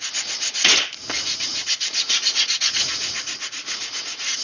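Hand sanding a small wooden cut-out with a sanding block: quick back-and-forth scraping strokes, several a second. A single sharp knock sounds about a second in.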